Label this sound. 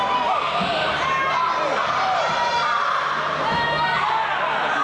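wrestling ring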